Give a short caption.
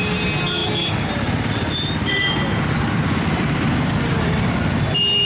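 Street traffic with vehicle horns sounding several times, under a mix of people's voices.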